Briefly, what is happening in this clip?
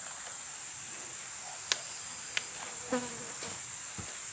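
Steady, high-pitched shrilling of insects.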